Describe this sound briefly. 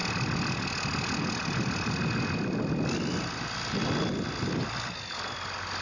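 Cummins six-cylinder diesel engine of a Tucker Sno-Cat tracked groomer running as the machine drives and turns.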